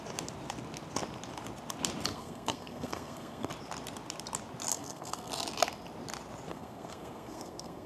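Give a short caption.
Small plastic packet of star-shaped slime sprinkles crinkling and crackling as it is opened and shaken out, with many irregular small clicks throughout.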